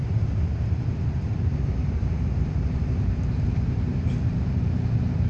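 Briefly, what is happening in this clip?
Steady engine drone and road noise heard inside a moving road vehicle.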